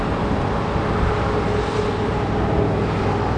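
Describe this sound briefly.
A motor running steadily, a constant mechanical hum with a noisy wash over it.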